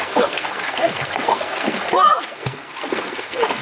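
Water splashing in a shallow rocky stream as people kick and slap at it with bare feet and hands, chasing fish by hand. A person gives a short rising-and-falling cry about two seconds in.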